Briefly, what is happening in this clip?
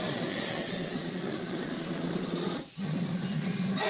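Recorded train sound played alongside a model train.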